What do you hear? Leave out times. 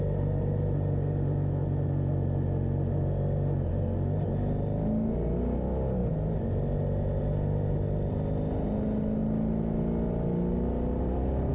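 Motorcycle engine under way, its pitch climbing as it accelerates and dropping back at each gear change, several times over, above a steady rush of wind and road noise.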